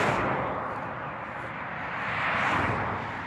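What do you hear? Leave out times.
Wind and road noise of a moving car filmed through an open window: a steady rush that swells and fades in slow waves.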